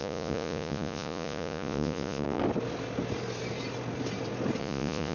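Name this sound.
boat engine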